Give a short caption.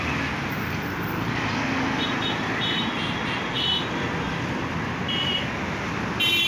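Busy city road traffic: engines and tyres of passing cars and three-wheeled auto-rickshaws, with vehicle horns honking in short blasts several times.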